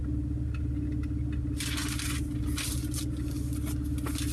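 Steady low hum of a car idling, heard from inside the cabin, with a few soft rustles and scrapes about two and three seconds in.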